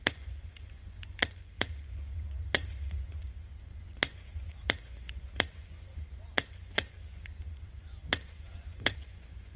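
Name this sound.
fireworks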